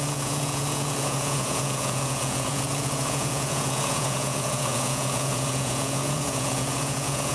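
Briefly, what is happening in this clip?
Parrot AR.Drone quadcopter's four motors and propellers humming steadily, heard up close from a camera mounted on the drone. The pitch wavers slightly as it flies, the motors working under the extra weight of the camera.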